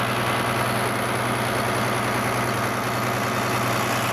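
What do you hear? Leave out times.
International Harvester 956 XL tractor's six-cylinder diesel engine running steadily under load, pulling a mounted plough.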